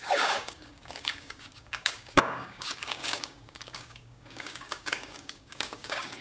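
Blue painter's tape being pulled off the roll, torn and pressed onto a sock, rustling and crinkling in several irregular bursts. A single sharp knock about two seconds in, as the tape roll is set down on the table.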